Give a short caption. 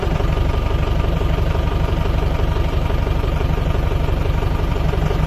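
Safari vehicle's engine idling steadily, a rapid even firing rhythm.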